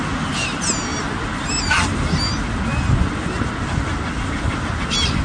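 Gulls giving a few short, high, falling calls, about a half and one and a half seconds in, over a steady low outdoor rumble.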